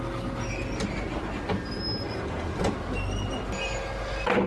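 Small clicks and taps of a screwdriver working on the yacht's removable cockpit seat box, over a steady low hum, then one sharp knock near the end.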